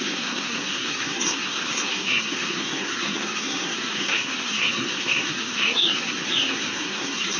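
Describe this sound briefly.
Forest ambience: songbirds calling over a steady soft rush of a trickling stream.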